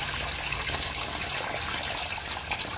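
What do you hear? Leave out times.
Water poured from a container into a partly filled foldable PVC dog pool, splashing into the water already there.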